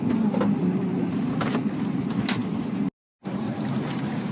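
Airliner cabin noise: a steady low hum with faint passenger chatter and a few small clicks. It cuts out completely for a moment about three seconds in.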